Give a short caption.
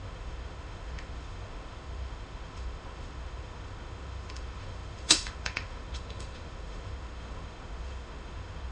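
Caulking gun dispensing construction adhesive: a few sharp clicks and knocks.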